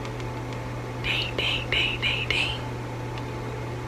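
A woman whispering softly: five short breathy syllables, starting about a second in, over a steady low hum.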